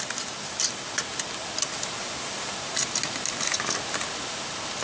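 Light, scattered clicks of plastic LEGO parts as fingers handle a small snowplow model and work its adjustable plow blade, with a quick run of clicks about three seconds in.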